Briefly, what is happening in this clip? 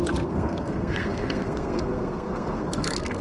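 Small waves lapping against a rocky lake shore over a steady low rumble.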